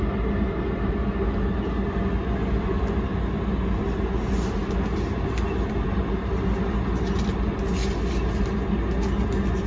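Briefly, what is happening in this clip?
Steady low rumble of a sleeper train car running along the track, heard inside the compartment.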